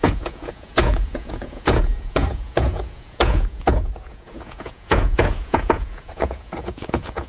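Plastic dashboard trim panels of a Ford Transit being pressed and snapped back into place: a string of irregular sharp knocks and clicks, several a second.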